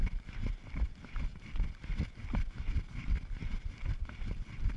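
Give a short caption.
Off-road vehicle driving fast over a rocky dirt trail: an uneven low rumble broken by constant jolts, knocks and rattles from the rough ground, with a faint steady high hum underneath.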